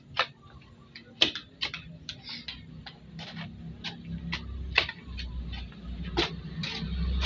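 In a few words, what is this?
garden hoe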